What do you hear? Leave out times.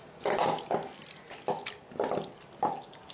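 Raw chicken pieces being mixed by hand in a wet marinade of ginger-garlic paste, soy sauce, tomato sauce and oil.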